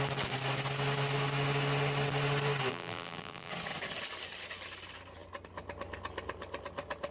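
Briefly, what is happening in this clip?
A 4.5-inch SKIL angle grinder drives a homemade chain-mill rock crusher.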